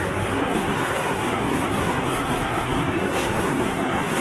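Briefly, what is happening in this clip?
A cloth duster rubbing across a whiteboard, wiping off marker writing in repeated strokes, over a steady background hiss.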